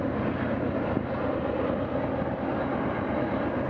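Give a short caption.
Freight train passing: a steady drone of diesel locomotive engines over the continuous rumble of double-stack container cars on the rails.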